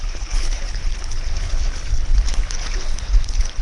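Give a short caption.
Wind buffeting the microphone in an uneven low rumble over a steady hiss of rain.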